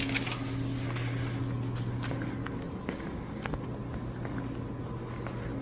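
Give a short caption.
A steady low machine hum with a higher tone that comes and goes, and faint footsteps on a hard tile floor.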